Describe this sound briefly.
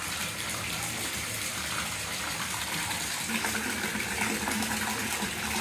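Hot spring water pouring steadily from a wooden spout into a round bath tub, a constant splashing gush.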